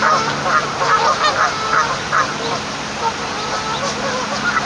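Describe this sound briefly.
Waterfowl calling.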